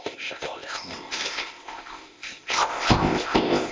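People moving through a corridor with handheld gear: a run of light clicks and clinks, with whispering. About two and a half seconds in it turns into louder rustling and handling with a few sharp knocks.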